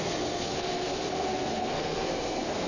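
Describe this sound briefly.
Meitetsu 7000 series Panorama Car electric train pulling out and accelerating: a steady whine from its traction motors rises slowly in pitch over loud running and wheel-on-rail noise, with a few faint knocks.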